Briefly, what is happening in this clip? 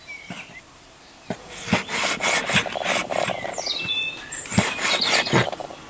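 Large kitchen knife slicing raw lamb offal on a wooden cutting board.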